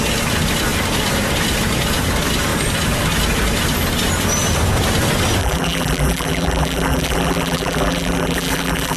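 Steady low mechanical rumble, like a heavy engine running, swelling slightly around four seconds in and again near the end, with a few faint short high chirps over it.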